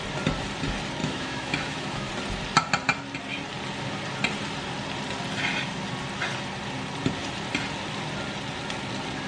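Scrambled eggs and two hotdogs sizzling in oil in a frying pan while a utensil stirs and scrapes the eggs. Scattered sharp taps of the utensil against the pan come through, with a quick run of three about two and a half seconds in.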